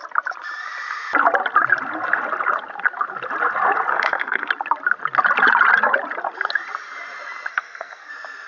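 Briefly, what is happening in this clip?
Underwater scuba breathing.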